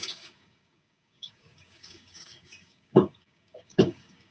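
A spatula knocking against a frying pan on the stove: two sharp knocks about a second apart near the end, with a lighter tap between them, after a stretch of faint frying sizzle.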